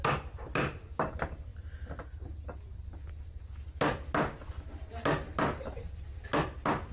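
Mallet striking a wood-carving chisel, cutting a design into wooden furniture: about a dozen sharp knocks, mostly in quick pairs, with a pause of about two seconds after the first handful.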